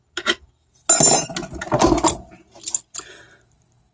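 Small steel parts clinking and rattling together as a hand-bent steel rod with an eye loop is handled and fitted into its metal fitting. There are a few sharp clinks, a busier rattle about a second in and a loud single clink about two seconds in.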